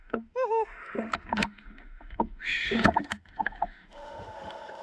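Water splashing and knocking in shallow water while crabs are caught by hand, with a short wavering voice sound near the start. From about four seconds in, a steady rush of water noise.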